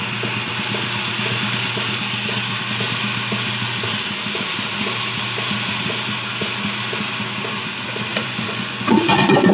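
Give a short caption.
Chicken pieces sizzling in soy sauce in a metal pan, a steady sizzle over a low hum.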